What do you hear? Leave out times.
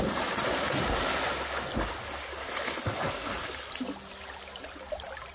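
Stream water sloshing and splashing.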